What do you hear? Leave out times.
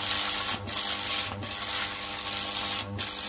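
Fractal burning on a wet cedar board: high-voltage current arcing through the soaked wood with a steady crackling sizzle over an electrical hum.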